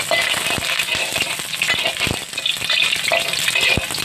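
Minced garlic sizzling in hot oil in a wok, stirred with a metal spatula that knocks and scrapes against the pan several times.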